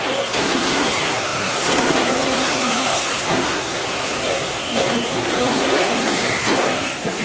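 Several Traxxas Slash electric RC short-course trucks racing on a carpet track: a steady mix of motor and drivetrain noise, with faint motor whines gliding up and down as the throttle changes.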